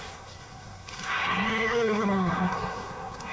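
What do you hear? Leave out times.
Red deer stag roaring during the rut.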